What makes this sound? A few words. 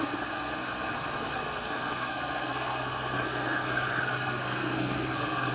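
machine hum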